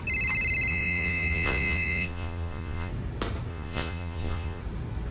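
A cell phone ringtone trilling: one ring of about two seconds, a pause, then a second ring starting near the end. A few light clinks of a spoon and dishes fall between the rings.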